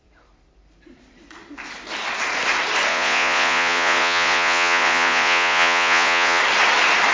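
Audience applause after the choir's final chord. It opens near silence, with a few scattered claps about one and a half seconds in, then swells within a second into steady, dense applause that carries on to the end.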